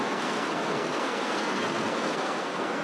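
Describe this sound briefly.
Small waves breaking and washing up a sandy shore, a steady surf wash that swells and eases a little, with faint voices of people on the beach now and then.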